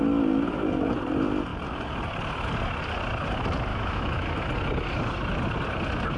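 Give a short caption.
Two-stroke 300 cc enduro motorcycle engine revving up and down under shifting throttle, with short knocks and clatter from the bike over rough ground.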